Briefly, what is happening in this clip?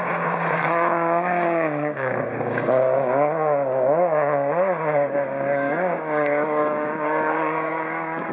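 Rally car engines at speed on a tarmac stage.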